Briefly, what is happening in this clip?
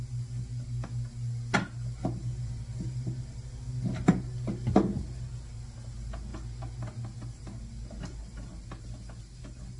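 Metal bar clamp being tightened on a wooden box: scattered sharp clicks and knocks of the clamp's screw handle and jaw against the wood.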